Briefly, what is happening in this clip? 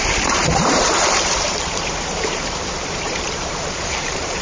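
Najerilla river flowing.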